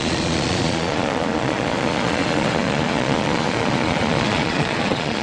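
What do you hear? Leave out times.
A locomotive-hauled train heard from an open coach window, with a Class 47 diesel's Sulzer engine working and steady wheel-on-rail and wind noise.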